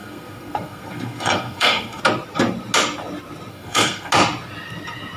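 Screwdriver working a screw on the steel PC case's rear expansion-slot bracket: a string of about eight sharp metallic clicks and scrapes at uneven intervals.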